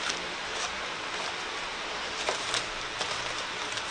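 Steady room hiss with a few faint taps and rustles as paperboard candy boxes are handled and stacked.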